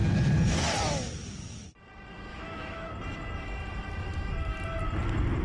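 Street noise with an emergency vehicle siren. The sound cuts abruptly about one and a half seconds in, and then a steady, many-toned siren sound slowly grows louder.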